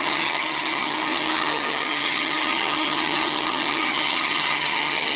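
Boeing 747-400's four jet engines running with a steady whine over a rushing hiss, the jet on the runway for takeoff.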